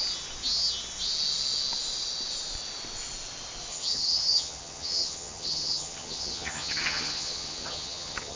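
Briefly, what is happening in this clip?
Insects chirping: short pulsed chirps repeating in small groups over a steady high-pitched trill, with a steady low noise beneath.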